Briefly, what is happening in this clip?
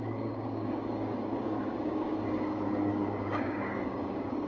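Diesel locomotive running, heard from inside its cab: a steady engine hum mixed with the rumble of the wheels on the rails.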